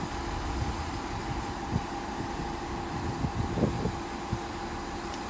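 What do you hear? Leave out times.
Class 166 and 165 Networker Turbo diesel multiple units idling at the platform while they wait to depart. A steady hum with two held tones over a low rumble, with a few faint knocks.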